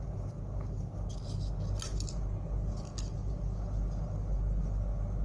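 Cloth rustling and a few crisp clicks in the middle as a pair of toddler leggings is handled and its elastic waistband turned inside out, over a low steady hum.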